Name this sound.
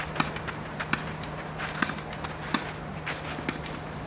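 tennis ball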